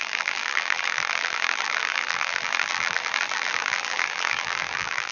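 Audience applauding, starting suddenly and fading away near the end.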